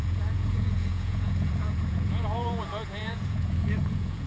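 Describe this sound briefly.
Dive boat's engine running under way.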